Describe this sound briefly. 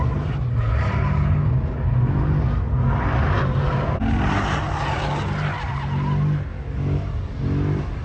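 Pickup trucks doing burnouts: engines held at high revs while the rear tires spin and squeal on the pavement.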